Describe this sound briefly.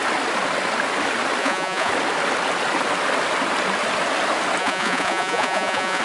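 Shallow mountain stream running fast over stones: a steady, even rushing and babbling of water.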